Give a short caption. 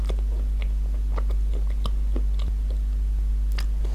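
Close-miked biting and chewing of dry, crumbly pieces of edible clay coated in a moist clay paste: irregular crisp crunches and wet mouth clicks.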